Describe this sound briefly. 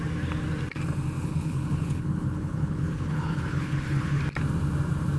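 Vehicle engine idling steadily, a low even hum.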